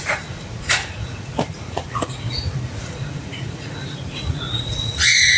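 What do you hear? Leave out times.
Small plastic toys clicking and tapping against each other as they are handled, a few separate light clicks over a low background hum.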